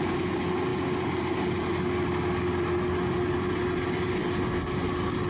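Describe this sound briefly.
Kubota DC-93 combine harvester running steadily under load as it cuts and threshes rice: its diesel engine and machinery give a continuous, even drone with a steady tone through it.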